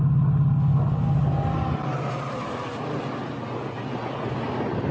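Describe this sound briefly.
Diesel locomotive passing close by at speed.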